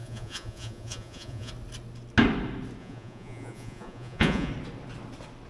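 A run of light, irregular clicks from a hand tool tightening a hose clamp, then two heavy slams about two seconds apart, each ringing out briefly.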